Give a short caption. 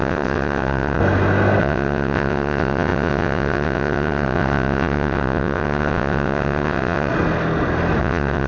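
Motorcycle engine running as the bike rides along.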